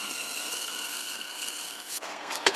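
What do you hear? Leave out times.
Oxy-acetylene cutting torch cutting rectangular steel tubing: a steady hissing flame with a whistling tone at times and a few sharp pops.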